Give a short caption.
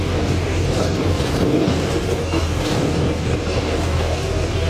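Interior running noise of a Volvo B5LH hybrid double-decker bus under way: a steady low drivetrain hum with a higher steady whine on top, over road noise.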